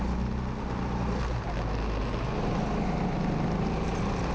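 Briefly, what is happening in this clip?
Onboard sound of a Sodi RT8 indoor rental kart's engine running at racing speed round the track. Its pitch rises and falls again and again as the driver accelerates and lifts, over a steady heavy low rumble, heard close through a camera mounted on the kart itself.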